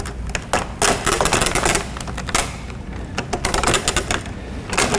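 Snap-on cover of a vertical cable manager being pulled off its fingers, its clips snapping free in quick rattling clusters of clicks, with a last sharp snap near the end.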